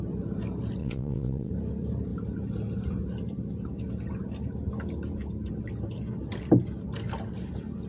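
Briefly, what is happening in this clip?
Hand-line fishing from a small boat.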